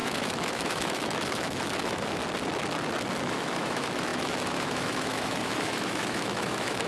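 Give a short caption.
Can-Am Spyder three-wheeled motorcycle's engine running at road speed, under heavy wind buffeting on the microphone.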